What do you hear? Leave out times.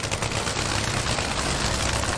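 Nitro-burning, supercharged V8 drag-racing engine running steadily at constant speed: a loud, dense noise over a steady low hum.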